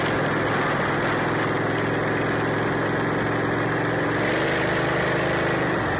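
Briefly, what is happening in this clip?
Modified Club Car golf cart's 23 hp Briggs & Stratton V-twin, breathing through homemade headers, running under way.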